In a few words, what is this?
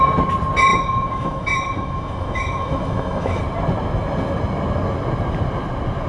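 train bell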